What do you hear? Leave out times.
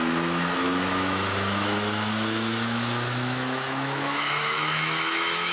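Honda Civic four-cylinder engine being revved: several quick rises and falls in pitch.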